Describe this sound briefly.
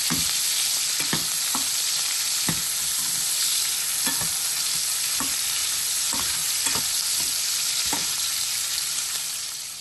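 Oil sizzling in a frying pan, first under whole milkfish (bangus).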